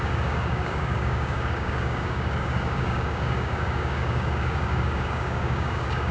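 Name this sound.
ferry engine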